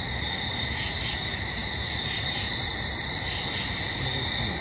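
Night insect chorus, crickets trilling steadily. A higher-pitched pulsing buzz joins briefly at the start and again for under a second about two and a half seconds in.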